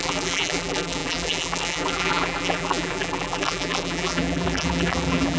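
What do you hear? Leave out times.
Kitten chewing and crunching a small bird: faint, irregular little crunches and clicks.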